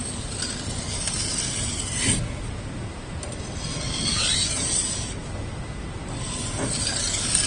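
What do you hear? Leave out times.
Aogami Super steel petty knife blade ground back and forth on a wet #1000-grit Imanishi Arashiyama whetstone, a gritty scraping hiss of rapid strokes.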